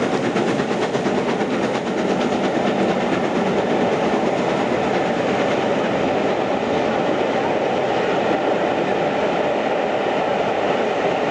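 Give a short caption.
LMS Princess Coronation Class 4-6-2 steam locomotive 46233 Duchess of Sutherland, a four-cylinder Pacific, growing louder as it approaches under steam.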